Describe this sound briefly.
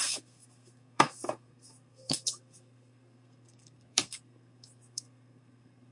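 A trading-card box being opened by hand and its banded stack of cards taken out and unwrapped: scattered sharp clicks and taps of cardboard and cards, with short bursts of rustling and peeling.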